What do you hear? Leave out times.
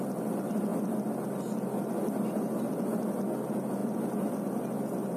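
Let L-410 UVP-E20 twin turboprop heard from inside the cabin: a steady, loud drone of engine and propeller, a low hum of steady tones under a rushing noise, unchanging as the aircraft descends to land.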